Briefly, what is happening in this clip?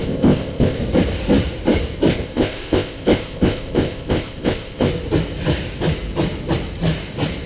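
Narrow-gauge 2-6-2T steam locomotive working a train across a timber trestle: rhythmic exhaust chuffs with steam hiss over the rumble and clatter of the wheels and wagons.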